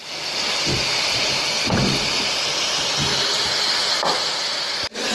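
Peanuts deep-frying in a pan of hot oil: a steady sizzle of bubbling oil, broken by two sharp clicks, one about one and a half seconds in and one about three and a half seconds in.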